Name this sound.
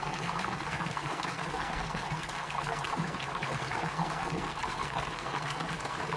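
waterfall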